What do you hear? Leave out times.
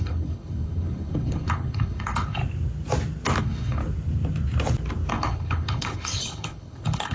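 Typing on a compact white mechanical keyboard: irregular clacking keystrokes, sometimes in quick runs, sometimes with short pauses.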